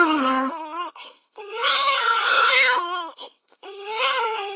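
Crying in a high, baby-like voice: three long, wavering wails with short breaks between them.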